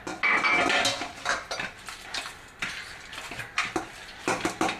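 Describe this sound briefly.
Hands kneading soft wheat-flour dough in a stainless steel bowl.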